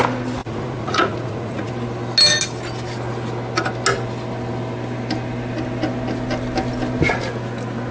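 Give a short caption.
Electric arc welder crackling and sizzling with a steady electrical hum, in two bursts.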